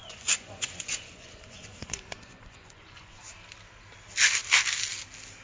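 Dog eating rice out of a styrofoam takeaway box: scattered clicks and crackles of chewing and the muzzle against the foam, with a louder scraping rustle about four seconds in.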